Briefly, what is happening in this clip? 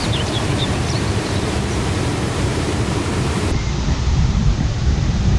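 Rushing water from a monsoon-swollen tiered waterfall pouring over rock: a steady roar whose level and tone shift a few times.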